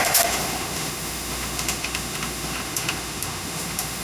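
The Smithy mill-drill's running sound fades away in the first second, with two sharp clicks near the start. Scattered light metallic ticks follow as the machine's controls are handled.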